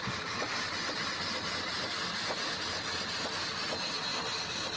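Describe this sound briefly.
15 HP electric motor of a solar tubewell running steadily, driving the well pump through a flat belt and pulley.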